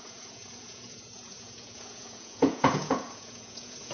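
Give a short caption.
Sliced carrots, onion and garlic sizzling steadily in a frying pan as a wooden spoon stirs and scrapes them around.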